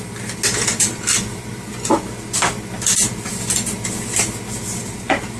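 Nested camping cook kit being handled: a string of irregular clicks and knocks as the metal pot and its parts come out of the bag and are set down on the table.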